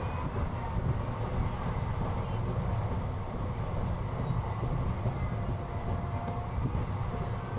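Steady running noise of the West Coast Express passenger train at speed, heard from one of its own coaches: wheels rolling on the rails with no break or change.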